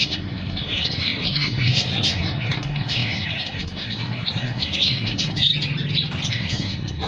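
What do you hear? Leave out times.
Many small birds chirping together in a dense, continuous chorus of quick high chirps.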